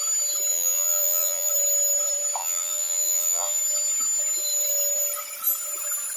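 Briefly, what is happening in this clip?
Small electric motor spinning a wire wheel brush with a steady high whine, while a rusty steel shear blade is pressed against the bristles at times, scraping off rust. A few light clicks come through.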